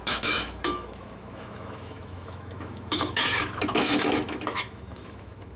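A metal spoon clinking and scraping against the inside of a pressure cooker pot while stirring drumstick leaves into cooked mung dal. It comes in two bouts, one at the start and another from about three seconds in, with a quieter gap between.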